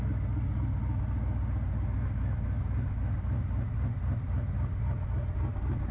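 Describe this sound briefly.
Modified Jeep Wrangler engine running at low, steady crawling speed as the Jeep climbs over sandstone rock ledges.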